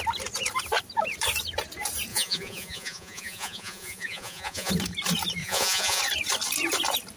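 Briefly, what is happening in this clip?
Francolin (teetar) hen and chicks calling: short, scattered chick calls and soft clucks, mixed with small clicks of pecking on gravel.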